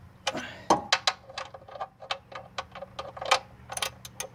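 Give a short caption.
Ratchet wrench clicking as the oil pan drain plug is tightened.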